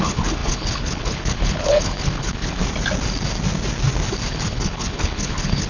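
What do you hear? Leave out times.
Insect chirping.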